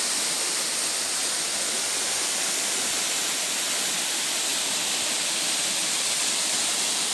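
Waterfall curtain falling close to the microphone: a loud, steady hiss of falling and splashing water, bright and even throughout.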